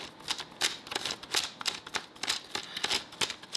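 Brushes of a Roomba 675 cleaning head turned by hand, its gearbox giving a run of sharp clicks, about three a second. The clicking comes from the tiny plastic gears in the gearbox, which are stripped; a healthy head turns almost silently.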